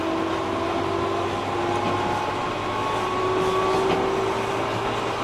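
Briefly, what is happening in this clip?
JR 205 series 600 subseries electric train running, its motor and gear whine rising slowly in pitch as it picks up speed. The whine sits over a steady low hum and the rumble of wheels on rail, with a few faint clicks.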